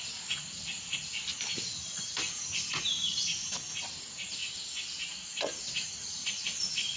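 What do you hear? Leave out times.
Steady high-pitched insect chorus, with irregular sharp knocks scattered through it.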